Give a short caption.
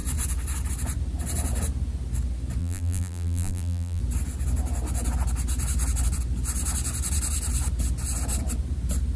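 Charcoal pencil scratching on drawing paper in quick, irregular scribbling strokes, faint, over a steady low hum.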